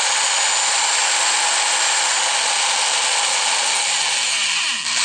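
Old Craftsman variable-speed electric drill running at speed, a bit loud, spinning a brass model flyball governor through a small fuel-line coupling. The motor sound dips briefly about four and a half seconds in, then picks up again.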